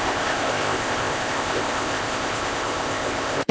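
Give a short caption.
Steady rushing of a canyon stream.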